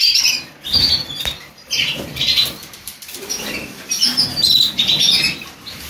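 Caged canaries giving short scattered chirps, with bursts of wing flapping as birds flit between perches, and one sharp click about one and a half seconds in.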